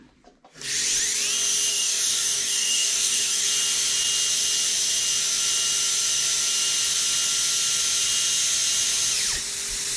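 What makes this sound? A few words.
dental handpiece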